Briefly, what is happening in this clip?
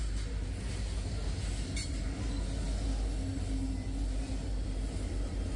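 Loaded coal train's hopper cars rolling past, with wheel squeal and scattered sharp clicks from the wheels and rail joints.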